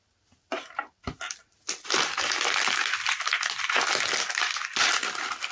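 Crinkling and rustling of the plastic packaging of aquarium biological filter media as the media is handled and put into a mesh media bag, continuous from about two seconds in, with a sharp click about five seconds in.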